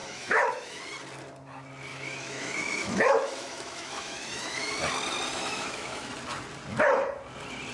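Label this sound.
dog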